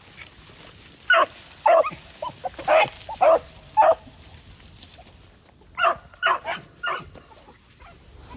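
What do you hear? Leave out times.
Beagles baying on a rabbit's trail: short, pitched yelps in three bouts of several calls each, with quiet gaps between the bouts.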